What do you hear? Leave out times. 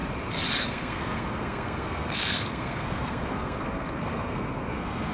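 Steady wind noise on the microphone over running water from a spillway outflow, with a run of short high zips from the fly tackle.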